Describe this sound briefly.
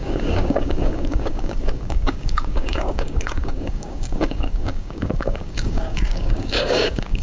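Close-miked eating of soft durian flesh: biting and chewing with many small wet mouth clicks and smacks, and a few louder bites spread through.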